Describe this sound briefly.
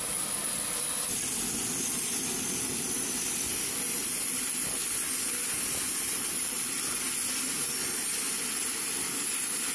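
Steady aircraft turbine noise with a constant high whine from a KC-130J Hercules, its tone and balance changing abruptly several times.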